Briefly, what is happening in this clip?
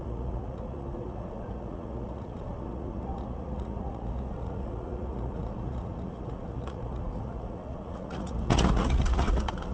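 Steady road and engine noise of a car driving, heard from a dash cam inside the car.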